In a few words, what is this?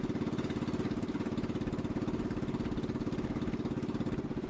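boat engine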